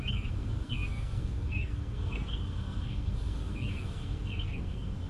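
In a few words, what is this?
bird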